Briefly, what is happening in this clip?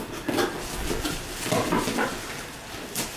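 A small cardboard box being opened by hand and its packing rustled, with a few sharp clicks and knocks.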